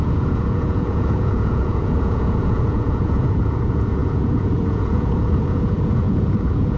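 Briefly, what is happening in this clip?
A vehicle driving along a road, a steady mix of engine, tyre and wind noise with no clear revving or gear changes.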